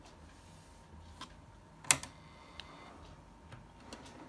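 A single sharp click about two seconds in as the slide switch on a small LM386 amplifier board is flicked on, followed by a brief faint ringing tone; a few fainter clicks from handling come before and after.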